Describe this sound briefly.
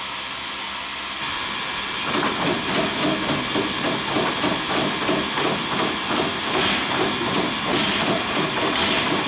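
Heisler geared steam locomotive standing with a steady hiss of steam, broken by a few sharp metal clanks.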